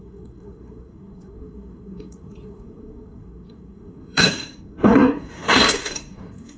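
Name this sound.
spoon and dishes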